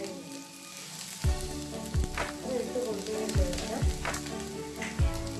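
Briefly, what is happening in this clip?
Chopped garlic and ginger sizzling in hot coconut oil in a nonstick frying pan, stirred with a wooden spatula that scrapes and taps against the pan many times.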